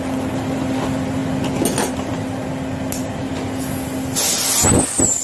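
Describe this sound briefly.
A steady machine hum with occasional sharp metal clicks and knocks from hand tools worked around a refrigerator's compressor and copper pipes.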